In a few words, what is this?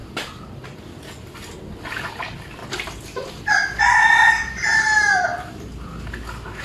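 rooster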